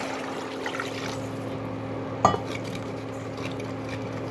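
A cup of water poured from a glass vessel into a steel pot of sautéed vegetables, splashing until about one and a half seconds in. A single sharp clink comes near the middle, then a wooden spatula stirs the watery mixture in the pot, over a steady low hum.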